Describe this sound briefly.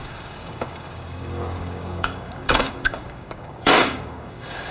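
Hand-tool work on a motorcycle wiring connector: a flathead screwdriver and fingers prying at a plastic plug.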